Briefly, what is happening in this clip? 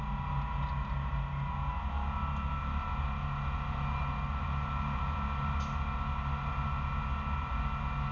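Koehring 440 Spanner dragline's engine and drive machinery running steadily under load while the bucket is worked and hoisted, with a steady mechanical whine above the engine's low running note.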